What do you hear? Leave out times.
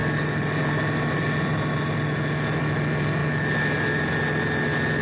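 Steady drone of a tandem-rotor helicopter's engine and rotors, with a constant whine on top.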